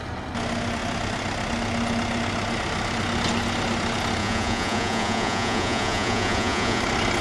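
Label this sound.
tractor engine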